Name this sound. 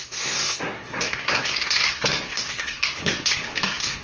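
spray can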